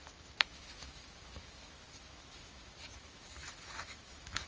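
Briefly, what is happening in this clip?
Small thin plywood kit pieces being handled and slotted together by hand: faint rubbing and scraping of wood on wood, with a handful of sharp clicks as parts knock or snap into place.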